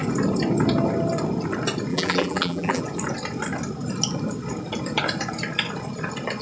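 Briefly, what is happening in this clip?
Steady rain hissing and pattering with scattered drips.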